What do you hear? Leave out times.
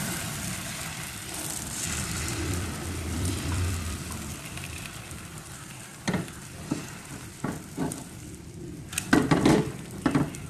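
Bánh xèo batter frying in hot oil in a pan, a steady sizzle.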